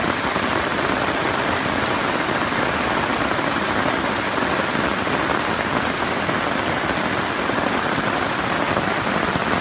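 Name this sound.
rain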